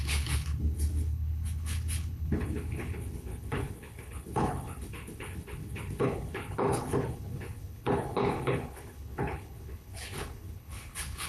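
Quick spritzes of a trigger spray bottle wetting a plastic headlight lens, then hand wet-sanding of the lens with a foam-backed sanding disc, with a few sharp knocks in between; more spritzes near the end.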